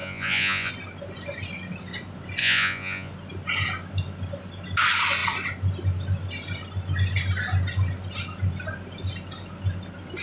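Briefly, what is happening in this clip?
Cloth and plastic rustling as a gown sleeve and a bed blanket are handled, in several short rustles.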